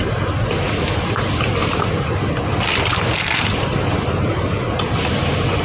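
Eating and handling noises at a plate of spaghetti: a light tick, then two short rustles about three seconds in, and a small ringing clink near the end, like a fork touching the plate. A steady low hum runs underneath.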